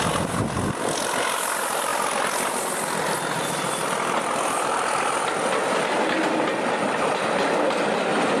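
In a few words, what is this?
diesel train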